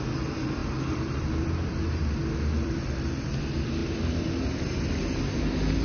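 Steady rumble and hiss of street traffic on a wet road, with a 71-923M Bogatyr-M tram slowly approaching along the rails.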